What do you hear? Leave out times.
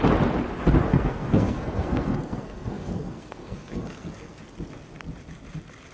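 Thunder from a nearby lightning strike.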